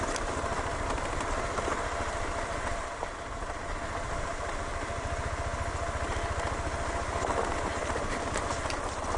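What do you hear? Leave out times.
A KTM 390 Adventure's single-cylinder engine runs steadily as the bike rolls down a loose, rocky dirt track.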